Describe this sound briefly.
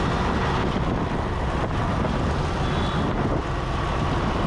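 Steady rumble of wind and engine from a motorcycle riding along a busy highway, with surrounding road traffic.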